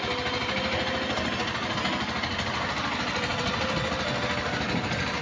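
Small boat engine running steadily, with a fast even pulsing beat, as the boat travels.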